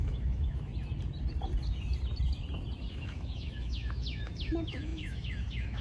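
A songbird singing a quick run of short falling notes, about four a second, starting about halfway through, over a low steady outdoor rumble.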